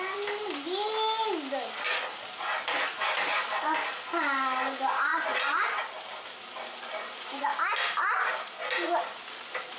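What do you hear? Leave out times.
A metal utensil scraping and clinking in a frying pan and a steel saucepan as a toddler stirs. The toddler's high voice babbles, rising and falling in pitch, over the clatter.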